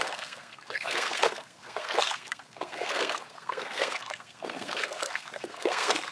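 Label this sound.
water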